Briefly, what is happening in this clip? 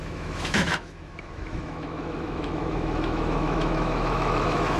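Delivery truck's engine idling with a steady low hum.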